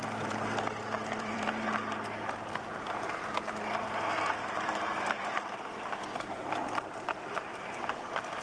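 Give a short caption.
Model garden-railway vehicle, a G-scale VW Bus draisine, running along the track.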